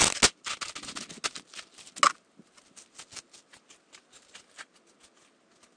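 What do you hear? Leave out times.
Loose gravel stones rattling and crunching, handled and shifted around a plastic bucket.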